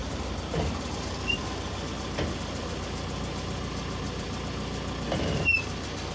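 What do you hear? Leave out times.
Nissan D21 pickup's engine running at idle as the truck creeps slowly along on its newly replaced rear brake shoes during a brake test.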